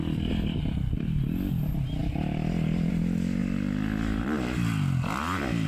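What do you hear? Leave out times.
Dirt bike engine running hard on a motocross track, its pitch swinging up and down over and over as it revs, shifts and passes.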